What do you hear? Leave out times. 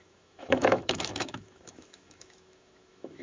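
Handheld wire crimper and pump wires being worked while butt connectors are crimped onto the wire ends.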